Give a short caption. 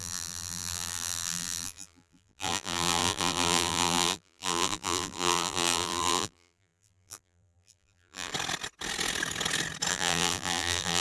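A small cast-iron part of a Stanley 9 1/4 block plane scraped back and forth on sandpaper to flatten it and take off casting flash and burrs: a dry, steady rasping. It comes in several stretches that start and stop abruptly.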